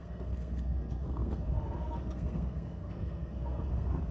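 Fishing boat's engine idling in a steady low rumble, with wind on the microphone, a faint steady hum and a short high beep about one and a half seconds in.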